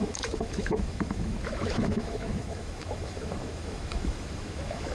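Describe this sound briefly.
Handling noise and water splashes as a small chub is unhooked and let back into a shallow river, with a few sharp clicks and knocks scattered through.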